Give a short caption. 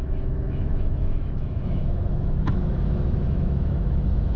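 Steady low rumble of a moving tour coach driving through city traffic, with car horns honking outside.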